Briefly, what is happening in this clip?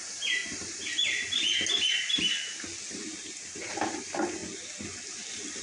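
Chana dal pakoras sizzling steadily in hot oil in a steel kadhai, with sharp clinks of a wire-mesh skimmer against the pan as they are turned.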